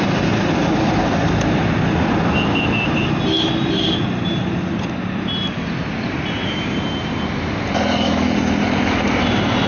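Steady road traffic noise from passing vehicles, with a louder vehicle engine coming in about eight seconds in.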